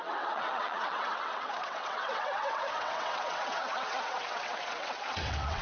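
Studio audience laughing and applauding as a punchline lands. Near the end a low boom comes in.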